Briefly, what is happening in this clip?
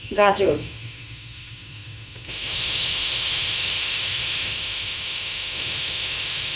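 Ghee sizzling faintly in a kadai with frying cashews and raisins.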